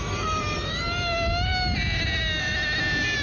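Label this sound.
pig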